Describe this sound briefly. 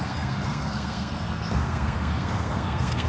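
Outdoor ambience.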